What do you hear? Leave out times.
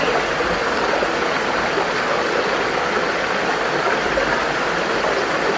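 Ornamental garden waterfall.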